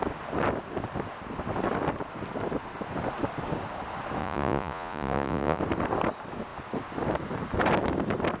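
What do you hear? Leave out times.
Steady road-traffic noise from cars passing in the lanes close beside, mixed with wind buffeting the microphone in frequent gusts.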